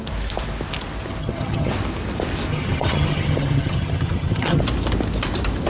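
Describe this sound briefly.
Footsteps and small clicks on a street, a brief low rumble.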